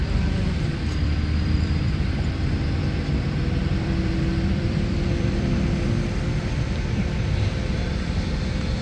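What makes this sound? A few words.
crane engine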